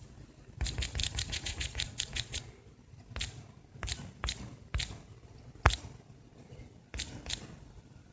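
Taps on a smartphone's on-screen keyboard while typing a search: a quick run of about a dozen light taps from about a second in, then single taps spaced half a second to a second apart.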